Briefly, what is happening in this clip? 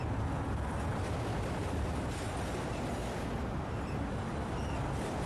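Freight train of autorack cars rolling past at close range: a steady, loud rumble and clatter of steel wheels on rail, with brief high-pitched wheel squeals.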